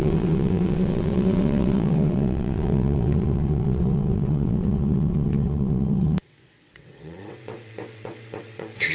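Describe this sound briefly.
A turbocharged four-cylinder car engine heard from inside the cabin, loud and rumbly, its revs rising and holding as it stages at the line.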